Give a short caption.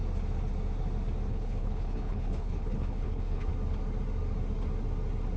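Heavy diesel truck engine running steadily, a low rumble heard from inside the cab while the truck moves off slowly.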